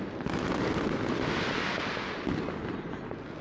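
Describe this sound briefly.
Fireworks going off all around.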